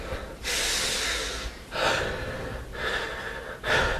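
Three breaths taken close to the microphone, each a soft airy rush about a second long, the first the longest, with short pauses between them.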